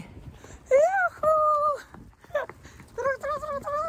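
Two drawn-out, high-pitched vocal cries, each about a second long. The first rises and then holds, and the second starts past the middle and carries on to the end.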